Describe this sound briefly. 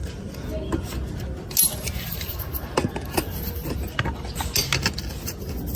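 Scattered metal clicks and clinks of tools and rusty steel bicycle parts being handled during disassembly of a child's bike.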